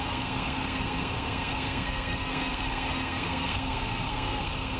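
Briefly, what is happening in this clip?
The Antonov An-225 Mriya's six Progress D-18T turbofans running at takeoff thrust during the takeoff roll. It is a loud, unbroken jet noise with a steady high whine held throughout.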